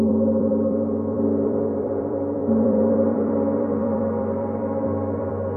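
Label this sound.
gong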